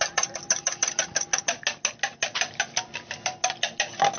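Wire whisk beating two raw eggs in a metal bowl: fast, even clicking of the wires against the bowl at about seven strokes a second, stopping near the end.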